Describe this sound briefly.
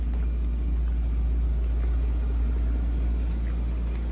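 Steady low rumble of handling and movement noise on a handheld camera microphone as it is carried along.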